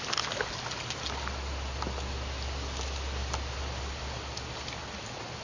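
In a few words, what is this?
stream water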